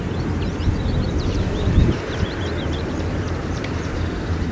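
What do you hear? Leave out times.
Outdoor riverside ambience: a steady low hum under a faint noise bed.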